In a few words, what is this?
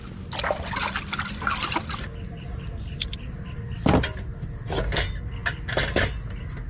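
water pouring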